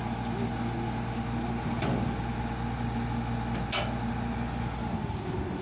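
Laverda 3890 combine harvester's engine running steadily with a hum, with two sharp knocks about two seconds apart; its note changes slightly near the end.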